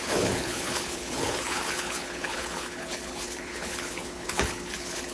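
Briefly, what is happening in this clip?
Thick egusi soup cooking softly in a pot on low heat.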